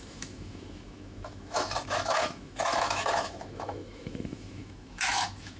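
Crisp wheat-flour papads being handled and set down on a plate: a few short, dry scraping rustles, two close together around the second and third seconds and a brief one just after five seconds.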